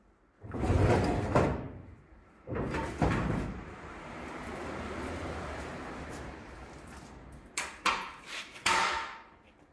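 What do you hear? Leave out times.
A heavy wheeled steel frame being hauled across a concrete floor under a suspended engine: two loud scraping clatters, a long steady rolling rumble.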